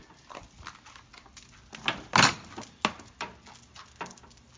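A run of irregular knocks and clunks from gear being handled and moved, with one much louder thump about two and a half seconds in.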